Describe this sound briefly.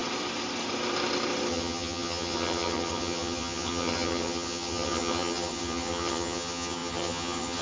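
Manual milling machine spindle running with an end mill cutting into metal, a steady machine hum under the hiss and chatter of the cut.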